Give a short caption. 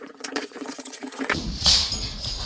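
Dogs moving about close to the microphone: scattered clicks and scuffs.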